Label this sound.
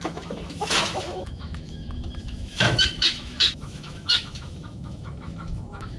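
rooster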